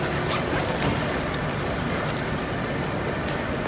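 Steady outdoor city background noise, with indistinct chatter from people walking nearby.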